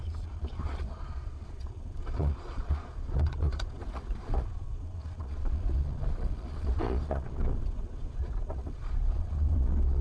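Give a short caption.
Off-road vehicle heard from inside its cabin as it drives slowly along a snowy, rutted trail: a steady low rumble from the engine and drivetrain, with scattered knocks and thumps as it goes over bumps.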